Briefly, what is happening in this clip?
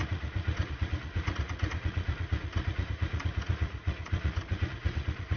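Honda CBF 150's single-cylinder four-stroke engine idling steadily, an even low pulsing beat with no revving.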